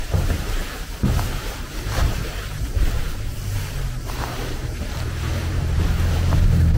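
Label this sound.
whispering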